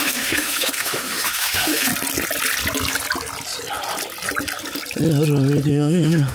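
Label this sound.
fountain water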